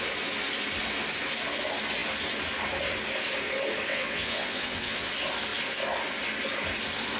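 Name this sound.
water faucet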